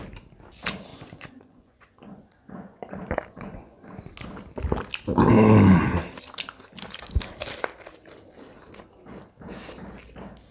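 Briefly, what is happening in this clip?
Close mouth sounds of a man biting and chewing a fried-fish sandwich: dense short chewing clicks and crunches throughout.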